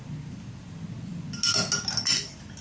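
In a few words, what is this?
pouring water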